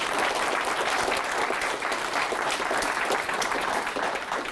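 Lecture audience applauding: many hands clapping together, starting suddenly and fading out near the end.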